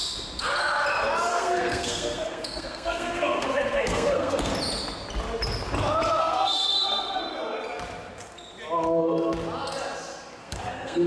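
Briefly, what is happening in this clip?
A basketball being dribbled and bouncing on the hardwood floor of a gymnasium during a game.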